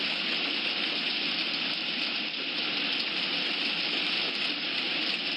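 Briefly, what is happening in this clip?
A steady rushing noise that runs on without a break or change.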